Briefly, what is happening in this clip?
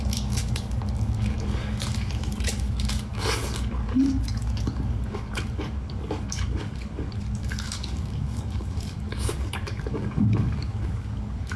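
Close-up biting and chewing of whole shell-on raw prawns dressed in chili-garlic sauce: irregular wet crunches and smacks as the shells and flesh are bitten and sucked, over a steady low hum.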